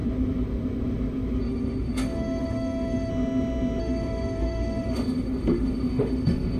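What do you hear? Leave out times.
Steady electrical hum inside the cab of an RER B commuter train standing at a platform.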